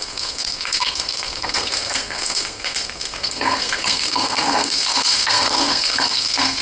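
Garlic cloves, dals and mustard seeds frying in a little oil in a nonstick pan for an Indian tempering (popu), a soft sizzle with scattered crackles and one sharp crack near the start. A steel spoon stirs and scrapes the pan.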